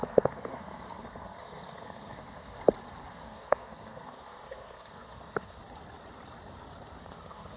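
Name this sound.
stream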